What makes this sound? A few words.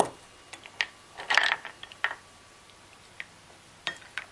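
water tap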